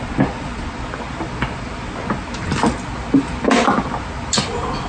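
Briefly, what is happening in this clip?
A plastic water bottle being handled and drunk from: scattered soft clicks and crinkles from the bottle and its cap, and swallows.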